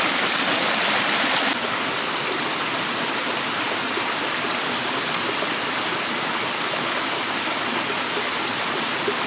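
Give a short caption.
Rushing water, a steady, even rush with no pauses.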